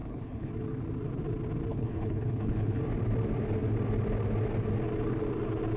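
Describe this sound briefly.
A low rumbling drone that slowly swells louder.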